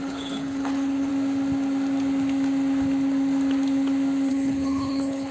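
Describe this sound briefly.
A machine running with a steady hum at one unchanging pitch, over a constant hiss of background noise.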